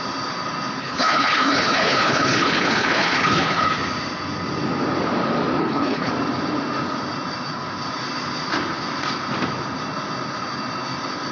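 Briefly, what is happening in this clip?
Foam cutting machine running with a steady mechanical noise and a thin whine.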